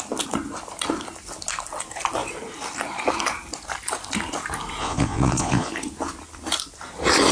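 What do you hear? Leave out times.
Close-miked eating of fufu and seafood okra soup: chewing and biting with many small mouth clicks.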